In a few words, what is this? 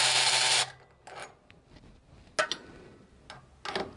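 cordless ratchet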